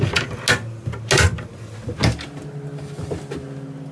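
Wooden cabin locker door being handled: four sharp knocks and clicks in the first two and a half seconds, the third the loudest, over a steady low hum.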